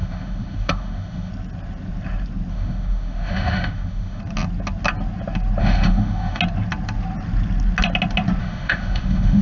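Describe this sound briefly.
Wind rumbling on the microphone and water splashing and rushing along a small sailboat's hull under sail, with scattered knocks and clicks.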